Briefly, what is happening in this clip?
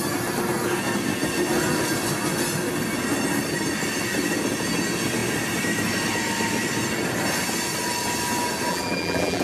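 Freight cars rolling past on steel wheels: a steady, dense rumble of wheels on rail, with thin high-pitched wheel squeals that come and go. The cars are centerbeam flatcars loaded with lumber.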